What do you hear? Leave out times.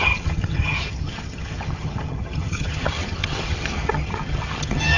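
Spinning reel (Shimano Nasci 4000) cranked in short spurts while a hooked schoolie striped bass is played in, its gear whine wavering up and down with each turn of the handle, with a few sharp clicks and knocks between spurts.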